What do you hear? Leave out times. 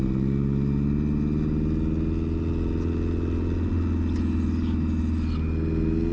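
Turbocharged Nissan 240SX's KA24DE four-cylinder engine heard from inside the cabin.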